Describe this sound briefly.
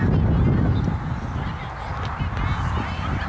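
Outdoor field ambience.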